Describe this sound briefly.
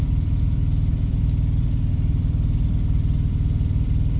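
Peterbilt 389 semi truck's diesel engine idling steadily, heard from inside the cab.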